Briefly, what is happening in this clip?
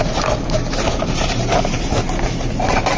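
A rolled sheet lamp shade being opened out and handled: irregular rustling and crinkling.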